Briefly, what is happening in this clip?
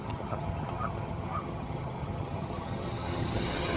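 450-size RC helicopter in an unpowered autorotation descent.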